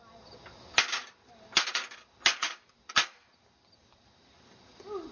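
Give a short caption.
AR500 steel target plates on a plate rack clanking against the steel frame as they are flipped by hand.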